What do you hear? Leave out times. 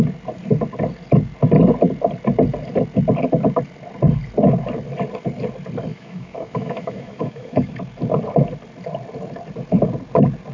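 Kayak being paddled through choppy water.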